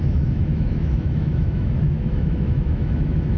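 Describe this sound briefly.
Steady cabin roar of a Boeing 737-800's jet engines and rushing airflow, heard from a seat over the wing during the descent for landing, with a steady whining tone riding on top.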